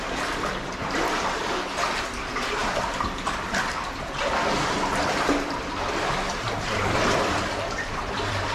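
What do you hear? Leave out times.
Water of a culverted brook trickling and splashing, rising and falling unevenly.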